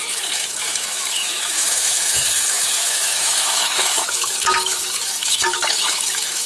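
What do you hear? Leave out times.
Tap water pouring steadily onto peeled cassava roots in a steel bowl while they are rubbed clean by hand.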